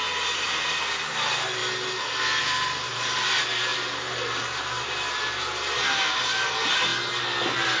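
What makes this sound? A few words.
circular saw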